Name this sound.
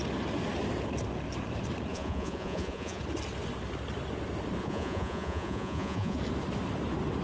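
ocean waves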